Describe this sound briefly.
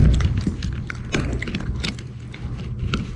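Labrador puppy mouthing and chewing on a GoPro right at its microphone: irregular clicks, scrapes and knocks of teeth on the camera housing.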